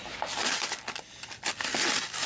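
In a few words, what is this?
blister pack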